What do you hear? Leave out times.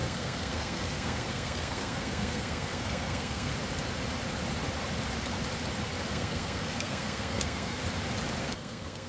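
Steady rain noise across a run of cut-together shots.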